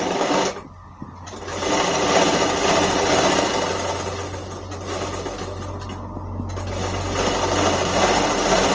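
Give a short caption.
Sewing machine running seams in spells, speeding up and slowing down, with short pauses between runs.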